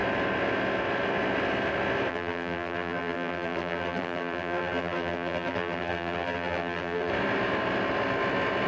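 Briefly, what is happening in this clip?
Steady mechanical drone of running motors or fans, with an even hum and a thin high whine over it, unchanging throughout.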